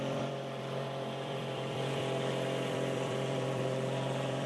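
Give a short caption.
A diesel pickup's engine running at steady high revs under load while pulling a sled.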